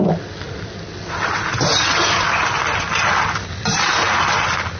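Metal spatula stirring puffed makhana (fox nuts) as they dry-roast in a kadhai: a dry rustling, scraping rattle in two stretches after about a second of quiet, with a sharp clink of metal near the end.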